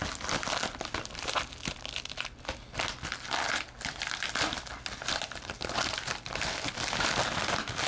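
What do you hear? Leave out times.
A padded bubble-mailer envelope being torn open and crumpled by hand, with irregular crinkling and tearing of its paper and plastic bubble lining.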